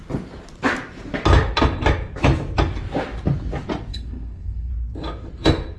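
Steel tools clanking and knocking against a heavy bearing housing on a steel workbench: a pry bar and a screw-type bearing puller being worked to free a bearing race. The knocks come irregularly, with two louder clanks, one about one and a half seconds in and one near six seconds.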